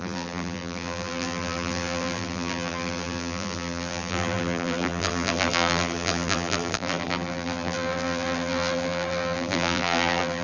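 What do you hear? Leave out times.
CASE crawler excavator's diesel engine running steadily under load while the bucket digs into rocky soil, with several bursts of rock and soil scraping and grinding.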